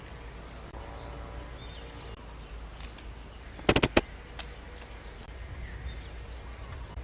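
Small birds chirping, short high calls scattered throughout over a steady low outdoor rumble. About four seconds in there is a quick run of four sharp clicks.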